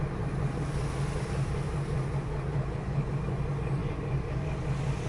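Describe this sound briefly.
Marine diesel engines running steadily, a constant low drone with a fixed pitch, over the rush of churned wake water.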